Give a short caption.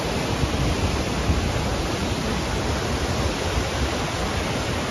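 White water of a mountain stream rushing over boulders, a steady, dense rush of noise.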